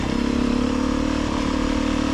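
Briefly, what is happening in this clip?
Beta 350 RR enduro motorcycle's single-cylinder four-stroke engine running at a steady pitch.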